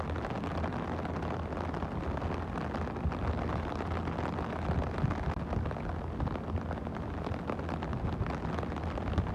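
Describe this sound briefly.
Rain falling steadily on a clear plastic umbrella canopy.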